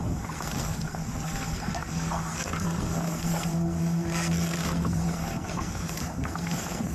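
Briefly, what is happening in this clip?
Hobie Pro Angler kayak's drive running with a steady low hum as the boat moves, with scattered light clicks and knocks from the hull and gear.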